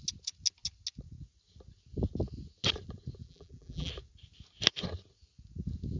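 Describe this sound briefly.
Low, uneven rumbling of wind and handling on the microphone.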